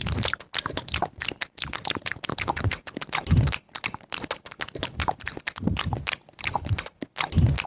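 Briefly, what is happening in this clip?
Hawk-moth caterpillar chewing oleander leaves and petals, heard close up as a dense, irregular run of tiny crunching clicks.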